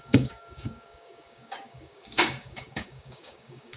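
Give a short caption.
Irregular sharp plastic clicks and knocks as a Speed Stacks timer is set down on its mat and a Pyraminx puzzle is handled.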